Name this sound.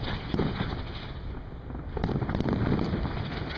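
fireworks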